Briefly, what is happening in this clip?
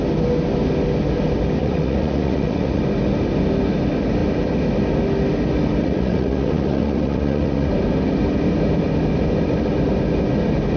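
River water rushing, a steady deep noise that holds even throughout.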